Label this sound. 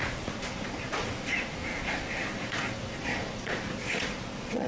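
dog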